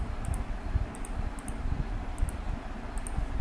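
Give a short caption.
Computer mouse button clicking: a dozen or so light clicks at irregular intervals, many as quick press-and-release pairs, over a low steady rumble.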